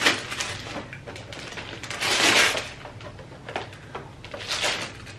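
Tissue paper rustling and crinkling as it is pulled off a gift-wrapped box, in several short bursts, the longest about two and a half seconds in.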